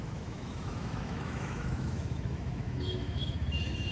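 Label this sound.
motorcycle traffic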